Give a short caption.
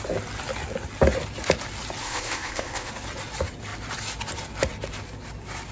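Paper towel rustling and patting on raw chicken drumsticks in a plastic bowl, with scattered soft taps and knocks.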